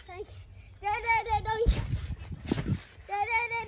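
A child's high-pitched voice calling out twice in drawn-out syllables, with two low thuds of feet on a trampoline mat between the calls.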